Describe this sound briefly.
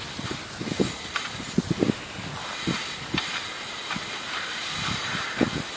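A wire-haired dachshund on a leash nosing and sniffing through grass, with soft irregular thumps of footsteps and phone handling.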